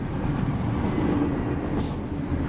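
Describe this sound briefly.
Horn on a lash-up of Union Pacific EMD SD70M diesel locomotives, sounding long blasts, the last dropping in pitch as the lead unit passes. There is a brief loud thump between blasts.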